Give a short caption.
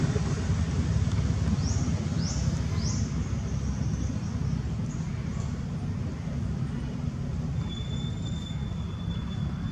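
Steady outdoor traffic background.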